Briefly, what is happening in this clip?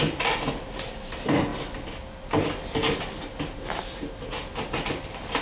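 Firebricks clattering, knocking and scraping against each other and the steel barrel as they are fitted into a ring lining the barrel.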